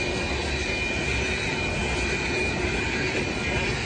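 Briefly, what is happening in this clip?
Freight train of covered hopper cars rolling past: a steady rumble of steel wheels on the rails, with a faint steady high tone over it.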